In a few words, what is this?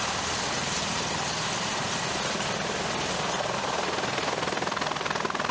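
helicopter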